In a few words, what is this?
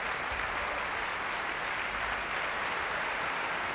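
applause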